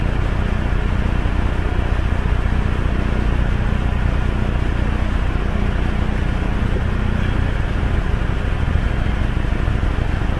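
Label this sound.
background noise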